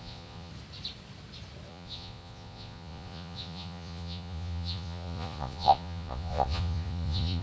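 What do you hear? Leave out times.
A flock of chickens clucking, with short scattered clucks and calls throughout.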